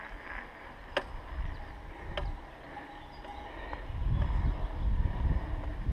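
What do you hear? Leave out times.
Wind buffeting the microphone of a camera on a moving mountain bike.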